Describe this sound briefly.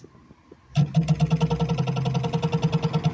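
Fiat Punto Evo heater blower motor running on the bench with a rapid rhythmic knock.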